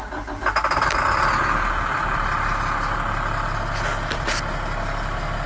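International 4400 truck's 7.6 L DT diesel engine starting and settling into a steady idle, heard from inside the cab. A couple of brief clicks sound about a second in and again about four seconds in.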